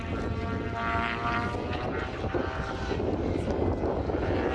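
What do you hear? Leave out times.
Desert Aircraft DA-170 twin-cylinder two-stroke petrol engine and propeller of a large radio-controlled Extra 300 aerobatic model in flight, its pitch rising and falling as it manoeuvres.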